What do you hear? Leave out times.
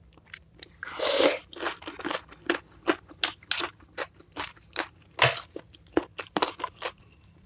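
Close-miked eating of a spicy meatball soup: steady chewing full of small crunchy clicks and bites.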